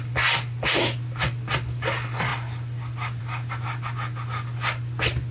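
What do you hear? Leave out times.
Hands smoothing and pressing a rolled diamond-painting canvas flat on a tabletop: soft, scattered rustling and rubbing strokes.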